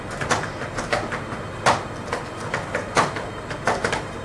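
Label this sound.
keyboard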